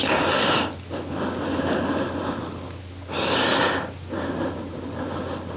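A person's breathing close to the microphone: several slow, noisy breaths in and out, with a couple of faint clicks near the start.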